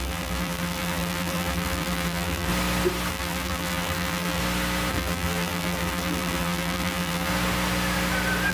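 Steady electrical hum and hiss on the chamber's open broadcast audio feed, with one small knock about two and a half seconds in.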